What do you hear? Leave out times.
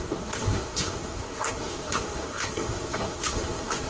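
Close-up eating sounds of a man eating watery fermented rice (panta bhat) by hand: many small wet mouth clicks and smacks of chewing, with fingers squishing through the wet rice.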